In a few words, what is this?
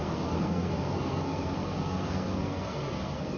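vehicle engine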